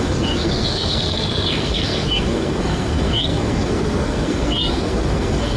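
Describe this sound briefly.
Small songbirds.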